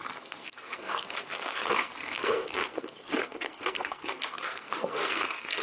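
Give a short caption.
A man biting into and chewing a cheeseburger and a fried chicken nugget: irregular crunching and chewing with many sharp clicks.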